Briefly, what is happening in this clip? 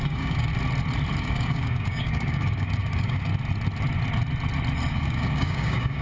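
Chevrolet-powered dragster's engine running at idle, close to the on-car microphone.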